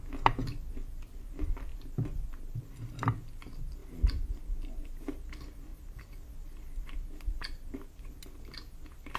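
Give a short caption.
Close-up chewing and crunching of a piece of edible clay.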